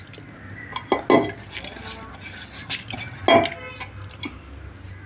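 Several sharp metal clinks and knocks of steel vessels against a stainless-steel pressure cooker as washed rice and fenugreek are put into it. The loudest knock comes about three and a half seconds in.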